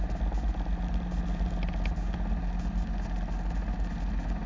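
Cabin noise of a Robinson R22 helicopter in flight: the piston engine and main rotor running steadily, with a fast, even pulsing.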